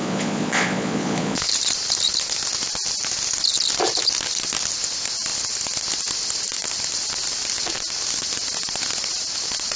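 Scissors cutting holes into a plastic bottle: a dense run of sharp snips and crinkling plastic, starting about one and a half seconds in.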